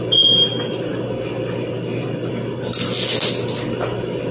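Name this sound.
food crunch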